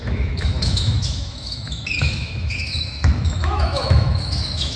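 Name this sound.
buzzer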